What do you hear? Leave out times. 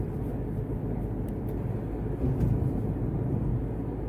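Steady in-cabin noise of a car being driven: the low hum of the engine with tyre and road rumble, heard from inside the car.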